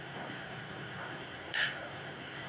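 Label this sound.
scissors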